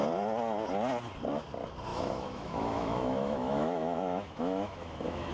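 KTM 150 XC two-stroke dirt bike engine, heard close from the rider's helmet, revving up and falling away again and again as the throttle is worked, with brief drops where the throttle is chopped.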